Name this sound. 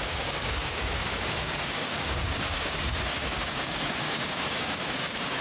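waterfall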